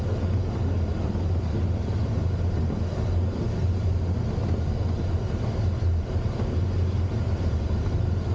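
Steady airflow noise in a Duo Discus glider's cockpit during aerotow, with a constant low drone underneath.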